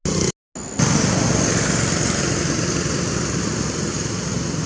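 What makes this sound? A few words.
background noise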